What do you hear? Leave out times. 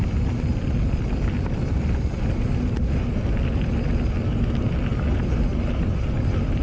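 Steady wind rush over a GoPro Hero 7 Black's microphone, with the rumble of a Scott Scale RC mountain bike rolling over the trail.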